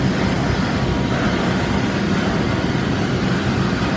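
Steady, loud machinery drone with a low hum, unchanging throughout, typical of running engines or generators in an engine room.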